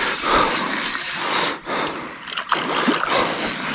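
Fishing reel being wound in against a hooked carp: a steady mechanical whirr with a few small clicks.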